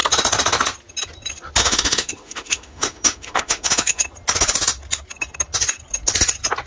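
Irregular light metallic taps and clinks of steel on steel, some coming in quick little clusters, as a hammer and cold chisel work the cracked wheel-bearing inner race ring loose and the steel parts are handled.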